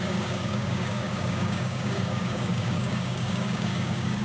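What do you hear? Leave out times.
Wells F-16-1 hydraulic band saw running, with the steady hum of its blade motor and drive.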